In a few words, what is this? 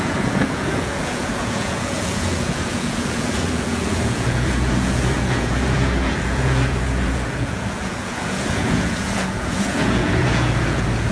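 boat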